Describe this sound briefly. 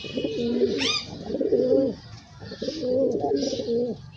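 Pigeons cooing in a string of repeated rolling phrases, one after another.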